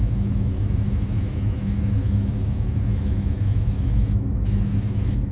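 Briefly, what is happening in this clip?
Compressed-air gravity-feed spray gun hissing steadily as it sprays primer onto a car body panel, with a steady low hum underneath.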